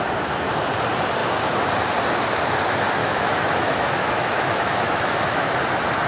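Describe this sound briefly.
Twin J79 turbojets of an F-4EJ Kai Phantom II running at high power on the runway: a loud, steady jet roar.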